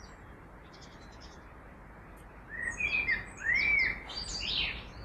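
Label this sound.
birds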